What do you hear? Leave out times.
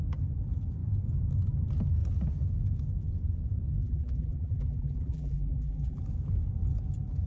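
A car driving, heard from inside the cabin: a steady low rumble of tyres and engine with a few light clicks and rattles.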